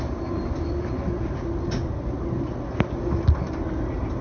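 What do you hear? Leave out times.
Yamanote Line commuter train pulling out of a station, heard from inside the front car: a steady low running rumble with a faint hum, and a few sharp clicks from the wheels.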